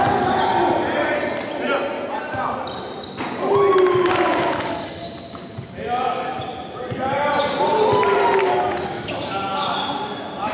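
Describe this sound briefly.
Live basketball game sounds in a large echoing gym: players and coaches calling out over a ball bouncing on the hardwood floor.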